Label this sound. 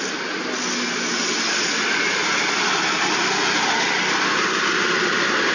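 vehicle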